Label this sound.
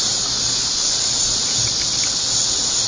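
insects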